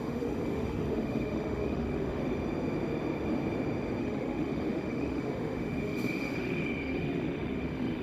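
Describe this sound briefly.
Moscow metro train arriving at a station platform: rumble of the wheels and running gear builds as it enters, while the electric traction motors' whine glides down in pitch as it brakes to a stop.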